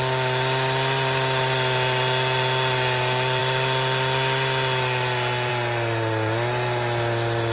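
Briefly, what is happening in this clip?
Gas chainsaw cutting through a large red oak log.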